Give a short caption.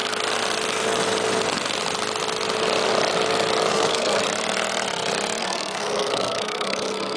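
Small minibike engines running as riders cruise along, their pitch drifting up and down with the throttle over a steady rush of noise.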